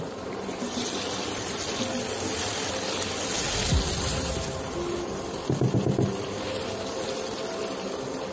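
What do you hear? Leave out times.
Egg curry sizzling and bubbling in a coated kadhai while it is stirred with a spatula.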